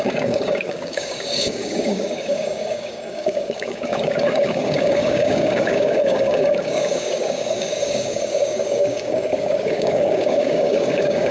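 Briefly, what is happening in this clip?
Muffled underwater sound through a camera housing.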